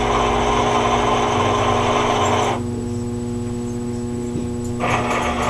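Emergency light bar's rotating lamp motors whirring over a steady electrical hum. One set runs and cuts off about two and a half seconds in. Another starts about four and a half seconds in, with a fast, even ticking.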